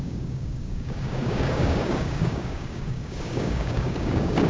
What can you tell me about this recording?
Soundscapes > Nature
WATRSurf-Gulf of Mexico Early Morning Beach Shoreline, strong surf, breaking waves, gulls, 630AM QCF Gulf Shores Alabama Zoom H3VR
Early morning beach shoreline, medium surf, waves crashing.
beach, ocean, shore, surf, water, waves